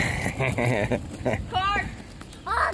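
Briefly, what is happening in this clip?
Rumble of quad roller skate wheels rolling over rough asphalt.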